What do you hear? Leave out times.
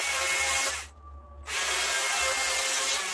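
Stihl MSA 140 C battery chainsaw with a 12-inch bar cutting western red cedar, blocking out a carving. Its motor whines steadily and wavers up and down in pitch as it bogs and frees in the wood. The sound drops out abruptly several times.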